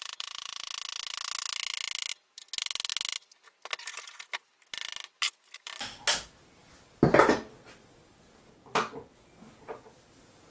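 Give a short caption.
Hammer blows through a soft drift, knocking the mini mill's spindle shaft out of its bearing housing.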